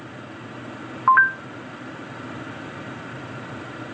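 Android Auto voice assistant's short two-note chime, a lower note stepping up to a higher one, about one seconds in, sounding from the car's speakers after a spoken search request. A steady low cabin hum runs underneath.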